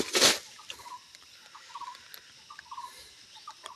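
A brief rustle of dry leaf litter and twigs underfoot about half a second in, then a run of short, evenly pitched chirps from a small animal in the undergrowth, roughly two a second.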